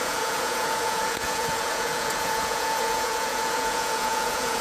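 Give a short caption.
Top-mounted cooling fan of a Longer 20 W diode laser module running steadily, fitted with a stack of laser-cut spacers: an even rush of air with a steady whine.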